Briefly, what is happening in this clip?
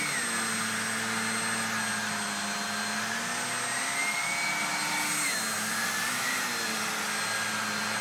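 Jimmy JV11 handheld anti-mite vacuum cleaner running continuously over a plush toy.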